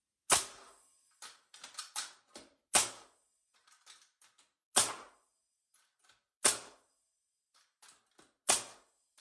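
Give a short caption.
Pneumatic framing nail gun firing 3-inch nails into wood.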